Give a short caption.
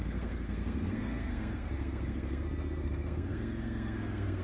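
KTM 790 Adventure's parallel-twin engine running as the motorcycle rides onto a rocky dirt track.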